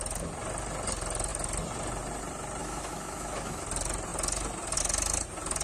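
Mahindra 575 DI tractor's four-cylinder diesel engine working hard under heavy load, pulling a loaded trolley through soft sand. It gets louder about three and a half seconds in, as the strain lifts the tractor's front wheels off the ground.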